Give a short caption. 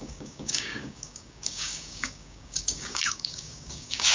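A glossy magazine page being handled and turned: a few faint ticks.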